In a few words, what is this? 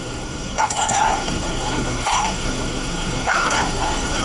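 metal parts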